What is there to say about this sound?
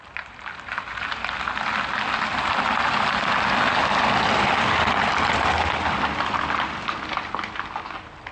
Sound effects > Vehicles
an electric vehicle driving by
vehicle, electric, driving